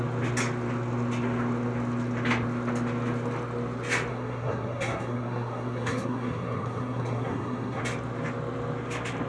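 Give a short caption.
Washing machine draining: the drain pump hums steadily while water gushes from the drain hose into a utility sink. A few sharp clicks or splashes cut through.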